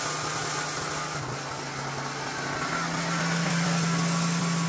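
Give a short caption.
Wood-Mizer LT40 bandsaw mill's Honda gas engine running steadily.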